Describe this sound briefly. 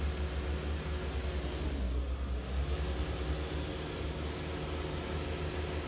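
Sandvik DD320 jumbo drill rig's engine and hydraulic power pack running steadily while the booms are moved on the control levers.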